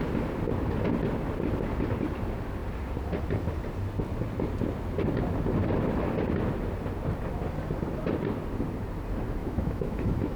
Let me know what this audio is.
Soundscapes > Urban
Fireworks, 5th Novemeber
ORTF recording off bonfire night in full swing in Glasgow's east end. Line Audio CM4's.
bonfire-night, city, cityscape, field-recording, fireworks